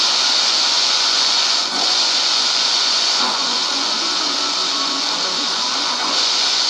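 FM static hissing from a Ramsons Prince portable radio's speaker as the tuning knob is turned between stations, with faint snatches of a station breaking through in the middle. The reception is weak: the set is picking up on a short wire in place of its broken antenna.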